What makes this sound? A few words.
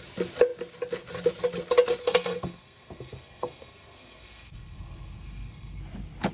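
air fryer basket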